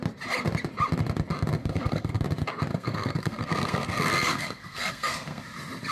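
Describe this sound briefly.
Claws scratching at an inflated rubber balloon: dense, irregular scrapes and rubbing squeaks that go on throughout.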